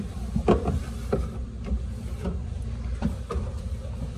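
Scattered soft knocks and handling noises, about eight in all at uneven intervals, from cleaning a spill inside an open refrigerator, over a low steady rumble.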